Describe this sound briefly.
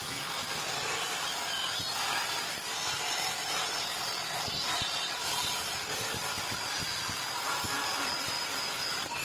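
Angle grinder with a flap disc grinding a steel axe head, throwing sparks.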